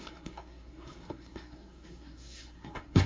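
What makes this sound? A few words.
pasta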